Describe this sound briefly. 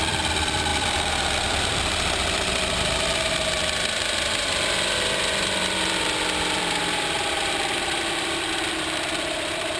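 Align T-Rex 600 ESP RC helicopter heard from a camera on its own frame: the motor and rotor whine steadily while it flies low.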